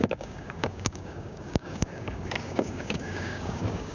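A person climbing into an SUV's driver's seat through the open door: a string of irregular knocks and thumps with clothing and seat rustle, over a steady low hum.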